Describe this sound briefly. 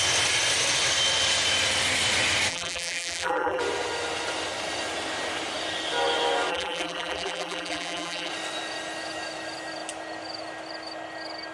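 Amtrak passenger train led by a GE P42DC diesel locomotive passing at speed. The horn sounds two short blasts as the train approaches.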